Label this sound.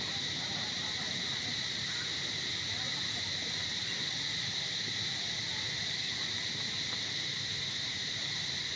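insects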